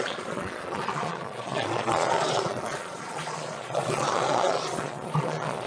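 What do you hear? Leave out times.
Clear liquid poured in a steady stream from a tin can into a plastic drum, splashing into the drum.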